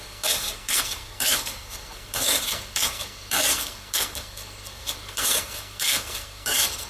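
Metal palette knife scraping and mixing oil paint on a palette, working red paint with a little white into a lighter tone: a run of short rasping scrapes, about two a second.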